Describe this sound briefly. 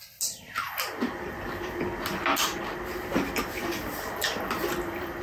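Eating at a table.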